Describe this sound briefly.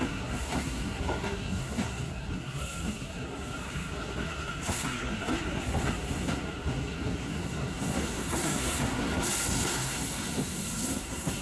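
New York City Subway train passing close by and pulling away, its wheels clicking over rail joints and squealing.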